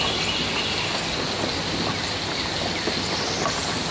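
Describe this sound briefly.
Insects droning in a steady high buzz, with birds calling in short repeated phrases.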